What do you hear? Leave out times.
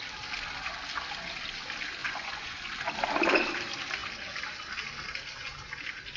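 Water from an ornamental courtyard pond or water feature running as a steady splashing hiss.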